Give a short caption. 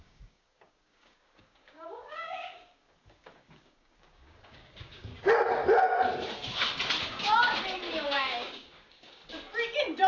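A dog barking in several loud bursts, with a fainter whine in between.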